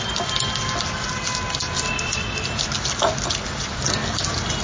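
Silicone spatula stirring a wet marinade of oil, ginger-garlic paste and spices in a glass bowl: soft squishing with scattered light clicks against the glass, over a low steady hum.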